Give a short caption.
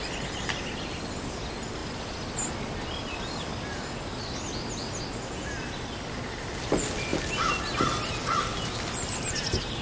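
Forest ambience: many small birds chirping and calling over a steady background hiss.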